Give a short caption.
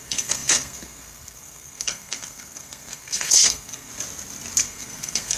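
Irregular light clicks and taps of a wooden pencil and a small clear plastic case being handled on a desk, a dozen or so sharp ticks.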